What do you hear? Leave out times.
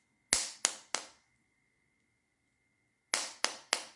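The hard candy shell of a candied apple being struck and cracked.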